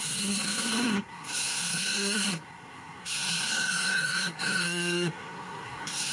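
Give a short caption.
Lathe tool scraping decorative grooves into a spinning wooden handle on a wood lathe.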